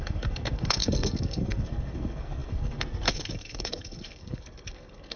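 Plastic 3x3 puzzle cube cracking and snapping apart under a slowly rolling car tyre, its pieces clicking and clattering onto asphalt. A rapid run of cracks comes about half a second in and one loud sharp snap about three seconds in, over a low rumble from the car that fades toward the end.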